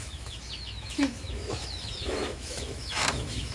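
Chickens: chicks peeping over and over in short, falling cheeps, with a low cluck about a second in and another near the end, and a few brief rustles.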